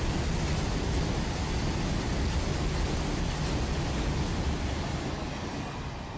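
Long freight train of open-top wagons rolling past at close range, a loud steady rail noise with a heavy low end. It fades over the last couple of seconds as the end of the train, with its trailing locomotive, goes by.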